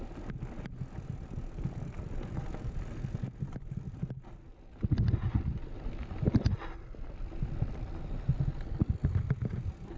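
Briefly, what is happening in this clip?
Wind buffeting the camera's microphone as a mountain bike rolls over dry gravel and rock, with tyre crunch and frame rattle.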